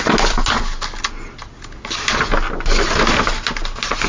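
Paper sheets handled and flipped through by hand: irregular crisp rustles and light taps, busiest in the first second and again in the second half, with a short lull between.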